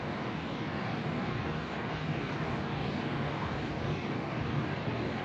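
Steady drone of a ferry's machinery on its enclosed vehicle deck: an even rushing noise with a low hum under it, unchanging throughout.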